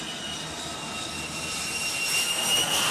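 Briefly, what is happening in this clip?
Jet engines running on an aircraft carrier's flight deck.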